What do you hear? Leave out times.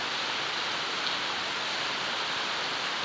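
Heavy rain falling steadily on tree foliage, a constant even hiss.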